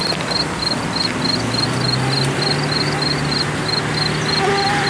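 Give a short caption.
Crickets chirping in a fast, even pulse while CSX diesel freight locomotives approach.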